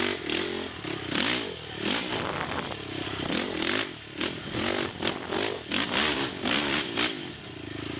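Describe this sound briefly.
Dirt bike engine heard close up from the rider's helmet camera, revving up and falling back again and again as the throttle opens and closes. Frequent sharp knocks and clatter come from the bike over rough trail.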